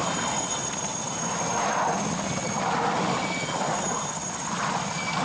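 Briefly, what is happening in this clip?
Military helicopter running, with rotor and engine noise and a thin high whine throughout.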